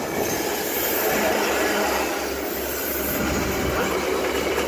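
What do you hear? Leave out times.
Metra commuter train pulling into the station right alongside: a loud rumble of passenger cars and wheels rolling past on the rails.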